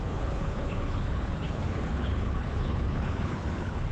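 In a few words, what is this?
traffic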